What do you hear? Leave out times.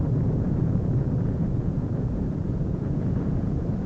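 Nuclear explosion's blast: a continuous deep rumble.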